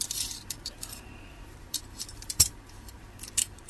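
Scattered small plastic-and-metal clicks and rattles from handling a large box cutter and turning its black screw-lock knob, with a couple of brief scraping sounds in the first second and a half and one sharp click about two and a half seconds in.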